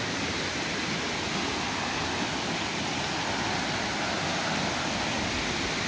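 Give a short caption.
Waterfall and stream water rushing in a steady hiss.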